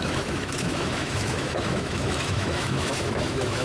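Wind buffeting the microphone over water washing against a small boat, a steady rushing noise with a couple of brief knocks, about one and a half seconds in and near the end.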